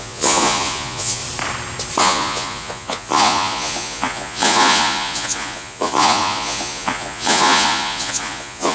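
Tennis ball struck by a racket on backhand strokes. There are about seven sharp pops, roughly one every one and a half seconds, and each rings on in the echo of an indoor court hall.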